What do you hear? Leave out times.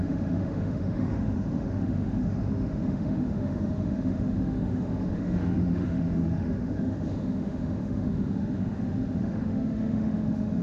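HTM GTL8 articulated tram running, heard from on board: a steady hum and rumble of the drive and wheels on rail.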